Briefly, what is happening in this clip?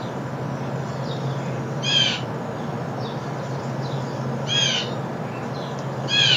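Blue jay calling, faint.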